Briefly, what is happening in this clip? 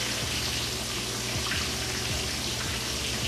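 Fish frying in hot coconut oil: a steady crackling sizzle.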